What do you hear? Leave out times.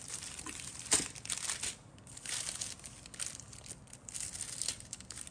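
Plastic packaging crinkling and rustling in the hands as plastic model kit parts are handled. It comes in dense bursts.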